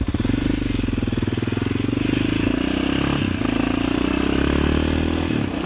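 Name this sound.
ATV engine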